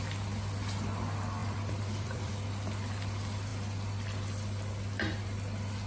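Boneless chicken pieces cooking in a wok, bubbling and sizzling in their juices as a wooden spatula stirs them, over a steady low hum. A single sharp knock comes about five seconds in.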